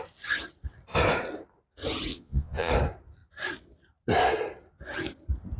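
A man breathing hard through a set of push-ups: short, forceful breaths, the strongest about every one and a half seconds, with fainter breaths between.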